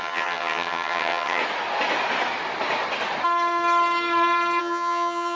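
Freight train tank wagons rolling past with a rushing clatter of wheels on the rails. About three and a half seconds in, a steady single-pitched train horn blast starts and holds, as the rolling noise drops away.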